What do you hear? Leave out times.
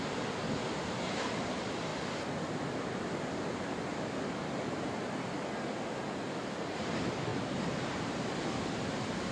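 Heavy beach-break surf: waves breaking and whitewater rushing in a continuous noise.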